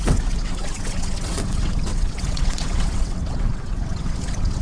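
A small boat's engine running as a steady low rumble, with water trickling and splashing off a freshly hauled crab pot. A few sharp knocks come as the pot is handled, one near the start and one about one and a half seconds in.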